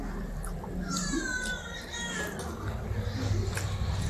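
A high-pitched animal call, wavering and then falling, from about a second in for roughly a second and a half.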